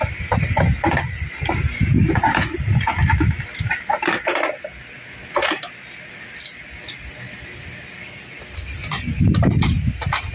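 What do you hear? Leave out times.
Irregular clicks, taps and dull knocks of blender parts being handled and fitted back together, with a few heavier bumps spread through.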